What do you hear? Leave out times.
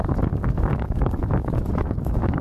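Loud, steady wind buffeting on the microphone of a camera carried by a jockey on a galloping racehorse, with the horse's hoofbeats on turf underneath.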